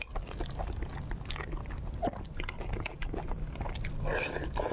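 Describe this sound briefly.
Close-miked eating: chewing and smacking on mouthfuls of a saucy rice dish, with the clicks of a metal spoon against a glass bowl.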